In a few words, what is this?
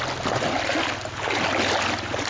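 wading footsteps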